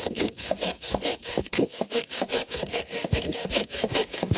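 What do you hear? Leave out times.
Hand bow saw cutting through a log in quick, even back-and-forth strokes.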